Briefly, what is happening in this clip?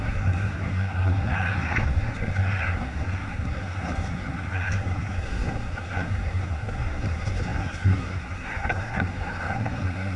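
Wind buffeting the microphone over water rushing and hissing along the hull of a sailboat moving fast under sail.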